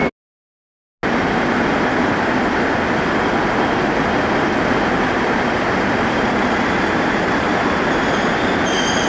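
A JR East 701 series electric local train running slowly into a station platform, a steady rumble and rush. A high squeal of the brakes joins near the end. The sound cuts out completely for about a second near the start.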